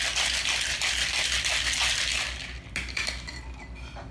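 Ice rattling fast inside a cocktail shaker being shaken hard, stopping about two and a half seconds in. Then two sharp knocks as the shaker tin is broken apart from its mixing glass.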